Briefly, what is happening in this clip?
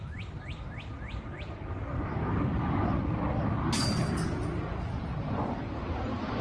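Small birds chirping over a steady low rumble.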